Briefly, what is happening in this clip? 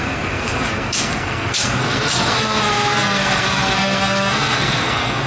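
A steady low mechanical hum, with a few sharp knocks later on.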